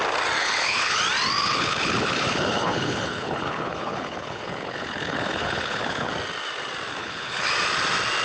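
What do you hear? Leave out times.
Absima AB1BL radio-controlled buggy's electric brushless motor and drivetrain whining, the pitch rising and falling with the throttle, over the rush of its tyres on asphalt.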